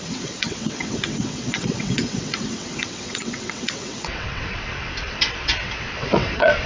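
Small scattered clicks of a Phillips screwdriver working a tiny screw out of the hard plastic housing of a Calista Perfecter hot brush, with a louder cluster of clicks and scraping near the end.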